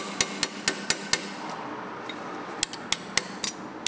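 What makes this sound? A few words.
hammer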